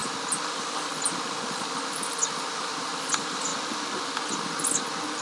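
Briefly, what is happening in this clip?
Felt-tip marker drawing on paper: short, irregular, high scratchy squeaks in small clusters over a steady background hiss.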